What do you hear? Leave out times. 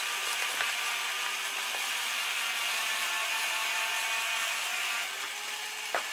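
Electric drill running steadily with a bullet-shaped piece spinning in its chuck and rubbing against a flat pad, giving a motor whine over a hiss, with a few sharp clicks.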